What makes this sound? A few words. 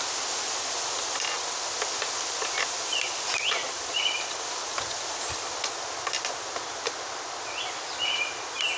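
woodpecker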